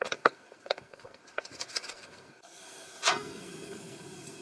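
Close handling sounds during meal preparation in a small space: a few light clicks and knocks, then a steady rasping scrape that starts sharply about three seconds in and cuts off suddenly near the end.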